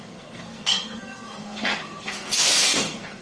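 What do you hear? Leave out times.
Short bursts of hissing air from a compressed-air line.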